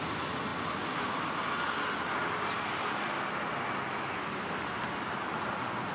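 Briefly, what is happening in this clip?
Steady road traffic noise, an even rush with no clear events.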